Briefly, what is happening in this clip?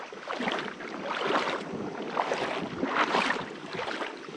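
A kayak moving through shallow river water.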